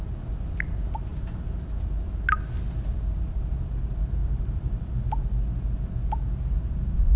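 A steady low rumble, with short faint high chirps every second or so and a brighter one about two seconds in; the rumble swells near the end.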